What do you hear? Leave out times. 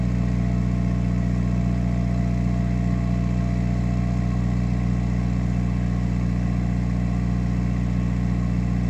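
Subaru WRX's turbocharged 2.0-litre flat-four running a steady, loud cold-start high idle, heard at the tailpipe through a Grimmspeed catted J-pipe and Carven cat-back exhaust; the idle is held up while the oil is still cold.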